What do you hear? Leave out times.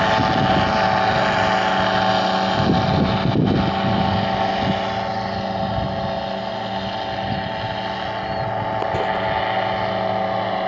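Powered parachute's engine and propeller running steadily as the craft climbs away, growing slowly fainter with distance.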